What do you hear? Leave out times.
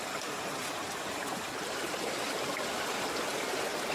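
Steady rush of flowing stream water, with a few faint ticks.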